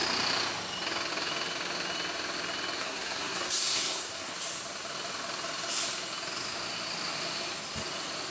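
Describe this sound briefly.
Diesel bus running at idle.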